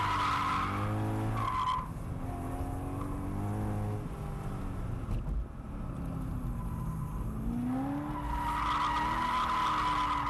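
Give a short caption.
2011 BMW E90 M3's V8 engine revving up and down through hard cornering, heard from inside the cabin.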